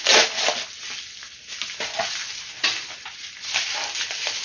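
Packaging crinkling and rustling as a wrapped parcel is pulled out of a padded paper envelope and its silver bubble wrap is handled. The rustles come in uneven bursts, the sharpest about a third of a second in.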